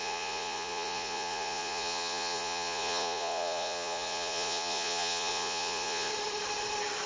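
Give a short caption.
Electric go-kart motor whining steadily at racing speed.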